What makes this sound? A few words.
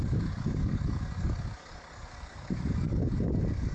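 wind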